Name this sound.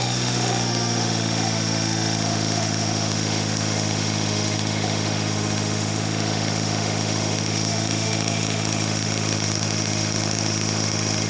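tractor engine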